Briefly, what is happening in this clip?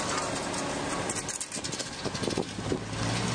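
A car engine idling with a steady low hum and a few scattered knocks and rustles.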